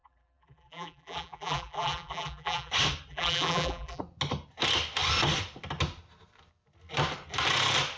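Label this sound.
cordless drill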